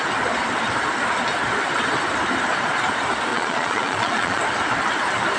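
Heavy rain falling steadily on roofs: a dense, even hiss with no let-up.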